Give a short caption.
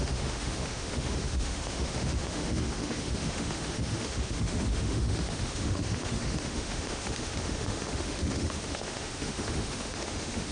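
Steady heavy rain with a peal of thunder.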